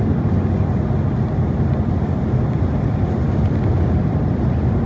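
Steady rumble of a car's engine and tyres on the road, heard from inside the cabin while driving.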